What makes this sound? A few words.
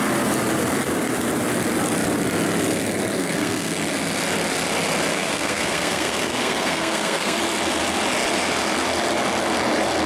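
race cars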